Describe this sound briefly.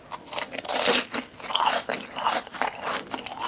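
A person biting into a crispy fried bhc Bburing cheese ball.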